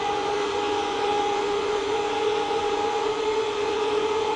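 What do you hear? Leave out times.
Electric trailer winch running steadily under load as it pulls a 1966 Corvette Stingray toward the car hauler.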